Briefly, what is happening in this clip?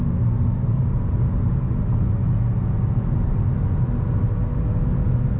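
Steady low road and engine drone heard inside a car's cabin while cruising at highway speed.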